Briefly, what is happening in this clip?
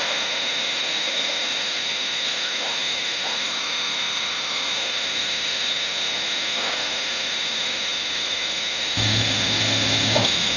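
Makino A71 horizontal machining center running.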